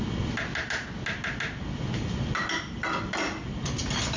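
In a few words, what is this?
saucepan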